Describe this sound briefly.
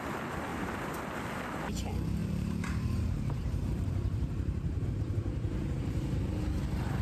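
Wind rushing over the microphone on a moving motorbike.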